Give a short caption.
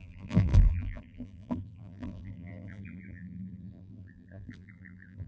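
Songbirds give several short trilled chirps over a low steady hum.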